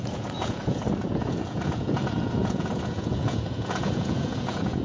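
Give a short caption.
Running noise of a moving auto-rickshaw heard from on board: a steady rumble of wind and road, with scattered small knocks and rattles.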